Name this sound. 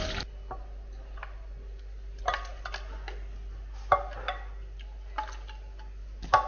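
spatula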